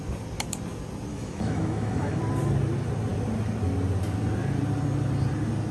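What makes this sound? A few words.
crowd chatter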